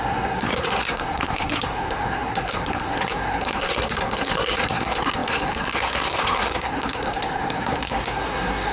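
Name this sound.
piping bag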